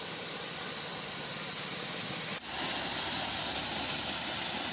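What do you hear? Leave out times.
Water jetting under high pressure from a large pipeline's broken gate valve, a loud, steady hissing rush.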